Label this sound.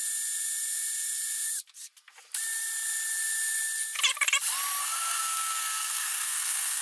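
drill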